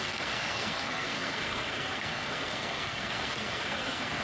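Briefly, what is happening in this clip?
Small waterfall spilling over rock ledges into a pool: a steady, even rush of falling water.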